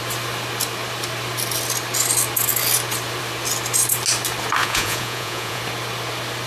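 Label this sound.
scissors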